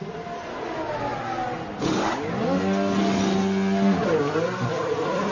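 Red Bull Formula 1 car's turbocharged V6 engine running in the pit lane. Its note falls at first, a short hiss comes about one and a half seconds in, then it holds a steady note before dipping and rising again. The sound cuts off suddenly just before the end.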